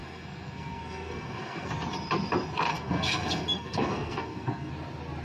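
Plastic toy excavator working its arm and bucket on gravel: a quick run of sharp plastic clicks and gravel rattles in the middle, the loudest just after three and a half seconds in, over a steady low hum.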